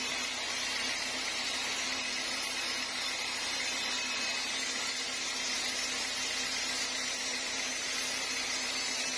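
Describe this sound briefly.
Band sawmill running steadily with a constant high machine whine as slabs are cut.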